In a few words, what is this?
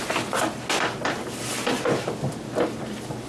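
paper bag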